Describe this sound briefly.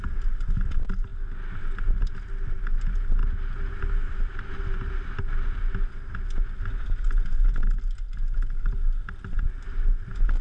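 Mountain bike ridden fast down a rough dirt forest trail, heard from a helmet-mounted camera: loud continuous rumble of wind buffeting and tyres and frame rattling over the ground, with a steady hum and a hiss that swells and fades.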